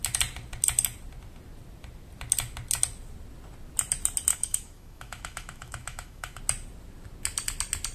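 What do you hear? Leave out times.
Akko Mod007v2 mechanical keyboard with clicky Kailh Box Jade switches being typed on.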